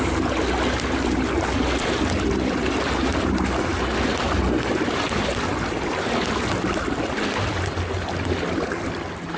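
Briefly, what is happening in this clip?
Kayak under way on calm water: a steady rush of water along the hull and wind on the microphone, with a low hum coming and going.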